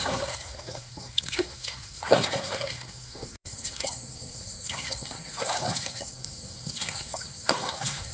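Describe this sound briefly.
Small boat with bamboo outriggers knocking as someone steps aboard.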